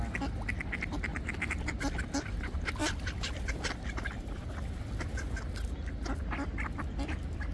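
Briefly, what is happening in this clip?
A flock of ducks quacking repeatedly while being fed, many short calls overlapping, over a low steady rumble.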